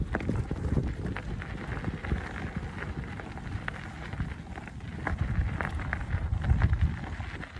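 Bicycle tyres rolling over a gravel path, a continuous crunching crackle with rattles from the bike, heard through a handlebar-mounted camera as a heavy low rumble.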